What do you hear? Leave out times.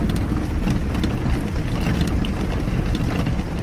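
Steady rain on a window pane: a continuous even rush, heaviest in the low range, with many scattered sharp ticks of drops striking the glass.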